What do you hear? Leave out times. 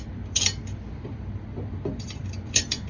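Scattered light metallic clinks and rattles of toothed lock washers and a metal side bracket being fitted onto the threaded studs of a metal mount.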